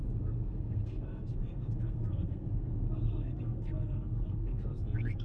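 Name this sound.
radar detector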